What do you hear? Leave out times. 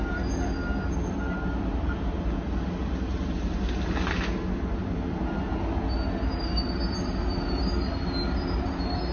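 Tigercat tracked feller buncher moving through the woods, its track undercarriage squealing and squeaking over the steady drone of diesel engines.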